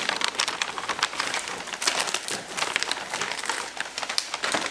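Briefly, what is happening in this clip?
Plastic packaging crinkling and rustling as it is handled, in dense irregular crackles.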